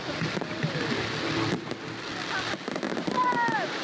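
Aerial fireworks bursting overhead with sharp bangs and crackle, a quick cluster of bangs about two and a half seconds in.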